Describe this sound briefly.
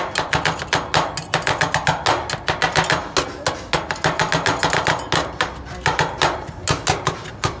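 Metal spatulas chopping and tapping the ice cream mix on the cold steel plate of an iron-plate rolled ice cream griddle.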